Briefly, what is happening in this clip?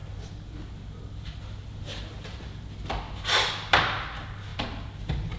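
A climber's hands and climbing shoes hitting and slapping the holds of an overhanging bouldering wall: irregular sharp knocks and thuds.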